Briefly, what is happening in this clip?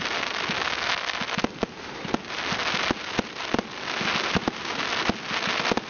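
Aerial fireworks display: shells bursting one after another with crackling stars, a dense run of sharp bangs and crackle with no break.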